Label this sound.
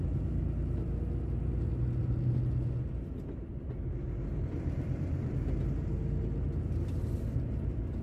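truck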